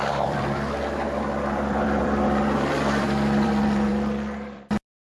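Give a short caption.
Helicopter hovering low over a ship's deck.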